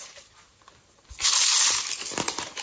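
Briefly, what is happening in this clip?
Slime ingredients being added to a glass baking dish.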